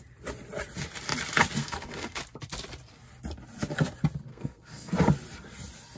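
Cardboard shipping box being opened by hand and a cardboard shoebox slid out of it: irregular scraping, rustling and light knocks of cardboard on cardboard.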